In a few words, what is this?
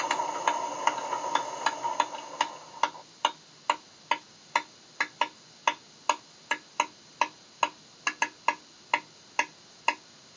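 model locomotive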